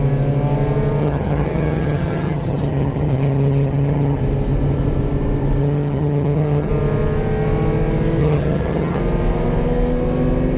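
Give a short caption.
Porsche 944 race car's four-cylinder engine heard from inside the cabin at racing speed, its pitch climbing under acceleration and falling back at each gear change, several times over.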